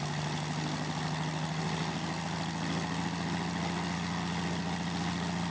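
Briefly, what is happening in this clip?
Jabiru 3300 air-cooled flat-six aircraft engine with a Prince propeller, running on the ground on its first engine run.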